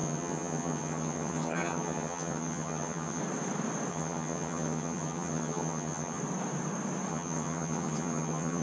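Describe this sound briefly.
Insects shrilling in one steady high-pitched tone throughout.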